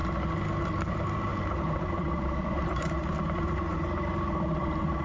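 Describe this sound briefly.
Motorcycle running steadily while being ridden, heard from the rider's seat with a heavy low rumble of wind and road noise on the microphone.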